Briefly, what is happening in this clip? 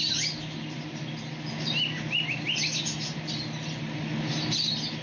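Caged strawberry finches chirping: scattered short, high chirps.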